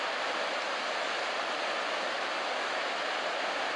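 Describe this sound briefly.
Ocean surf breaking on a beach.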